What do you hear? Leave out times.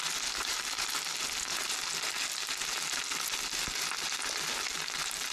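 Breaded coral trout fillet frying in hot oil.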